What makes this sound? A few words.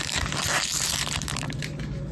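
pack wrapper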